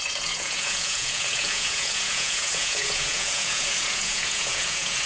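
Chopped garlic and ginger sizzling steadily in hot coconut oil in a pan.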